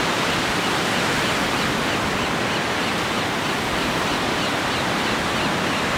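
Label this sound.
surf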